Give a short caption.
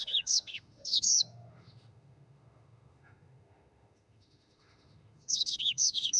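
Yellow-fronted canary (Mozambique canary) singing.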